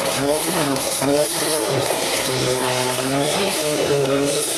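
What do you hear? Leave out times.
Ford Supervan 3's Cosworth racing V8 revved repeatedly.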